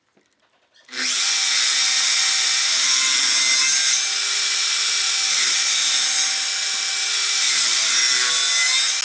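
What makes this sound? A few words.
miter saw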